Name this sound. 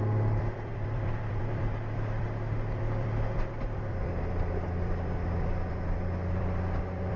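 motorcycle engine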